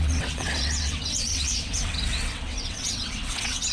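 Small birds chirping and twittering, many short high chirps in quick succession, over a low steady background rumble.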